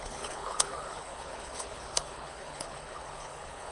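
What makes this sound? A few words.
background noise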